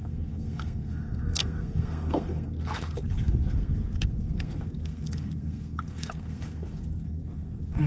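Sea water lapping against the plastic hull of a sit-on-top fishing kayak over a steady low rumble, with a few light knocks scattered through.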